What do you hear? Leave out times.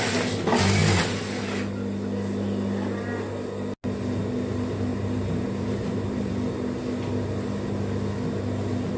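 Industrial lockstitch sewing machine stitching a fabric strip in runs.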